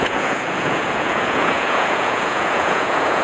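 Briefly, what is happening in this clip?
Sea surf breaking and washing over a rocky shoreline, with wind buffeting the microphone. A few short sharp clicks stand out over it.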